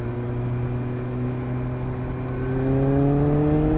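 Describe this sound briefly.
Suzuki GSR750 inline-four motorcycle engine through a Fuel aftermarket exhaust with the dB-killer fitted.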